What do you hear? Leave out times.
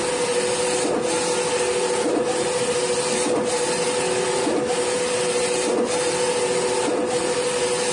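Eco-solvent wide-format printer running.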